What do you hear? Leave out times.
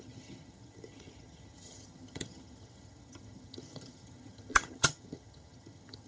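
Small, faint clicks and taps of steel tweezers and metal parts on a vintage watch movement in its movement holder.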